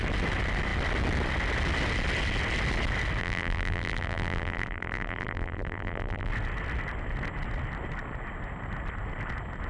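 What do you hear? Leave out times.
Wind buffeting the microphone of a camera riding on a BMW G 650 GS Sertão motorcycle under way, over the running of its single-cylinder engine.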